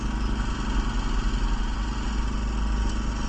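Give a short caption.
Small gas engine of a walk-behind line-striping machine running steadily at constant speed.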